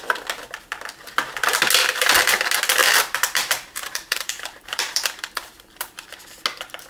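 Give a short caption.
Plastic action-figure packaging being handled and pulled apart to free the figure.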